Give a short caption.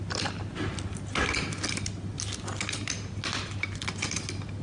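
Wooden toy trains pushed slowly by hand along wooden track, giving irregular small clicks and clacks from the wooden wheels and couplings.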